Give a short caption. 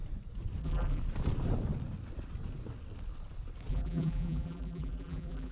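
Wind buffeting the GoPro Hero5's microphone while riding a Scott Genius LT 710 Plus mountain bike: a loud, uneven rumble that rises and falls.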